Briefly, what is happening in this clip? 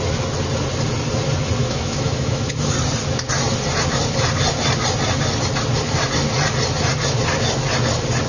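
Spiced onion-tomato masala sizzling in mustard oil in a metal kadhai while a spatula stirs and scrapes through it, with a few sharp knocks of the spatula against the pan. A steady low hum runs underneath.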